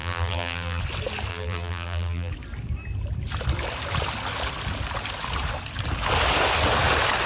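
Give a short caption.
Splashing and churning water from a dense crowd of carp thrashing at the surface as they feed.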